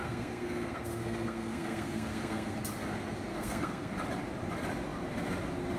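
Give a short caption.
Indonesian GE U20C (CC203-class) diesel-electric locomotives running with a train.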